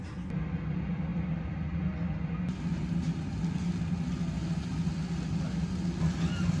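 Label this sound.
sizzling meat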